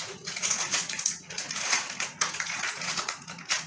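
Plastic sweet wrappers crinkling irregularly as they are picked at and torn open by hand.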